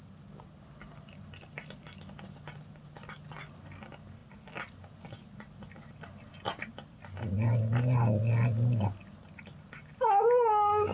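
Cats chewing raw fish, with many small wet clicks and smacks. Partway through comes a low cat growl of under two seconds, then near the end a short, louder, wavering cat yowl.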